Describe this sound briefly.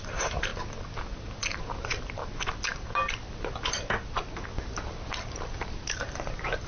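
A person eating curried chicken drumstick and rice by hand: biting and chewing, with many short, irregular mouth clicks and smacks.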